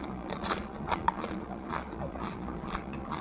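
Close-up chewing of a crunchy chip: irregular crisp crunches, about three a second.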